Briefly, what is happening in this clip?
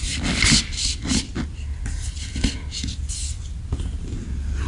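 A soft microfiber helmet bag rustling and sliding as a motorcycle helmet is pulled out of it by hand. A few sharp knocks and clicks are mixed in.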